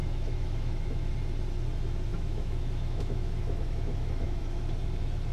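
Steady low rumble of an idling engine, heard inside the motorhome.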